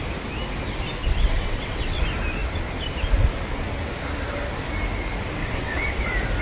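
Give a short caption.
Small birds chirping and twittering on and off, over a low steady background rumble.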